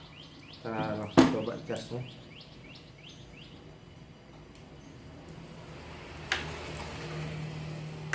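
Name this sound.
plastic bag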